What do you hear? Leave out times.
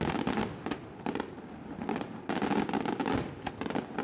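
Aerial firework shells bursting in rapid succession: a continuous barrage of sharp bangs, tens of reports packed closely together.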